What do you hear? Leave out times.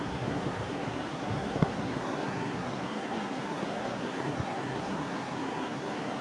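A steady rushing hiss, with a few brief soft knocks.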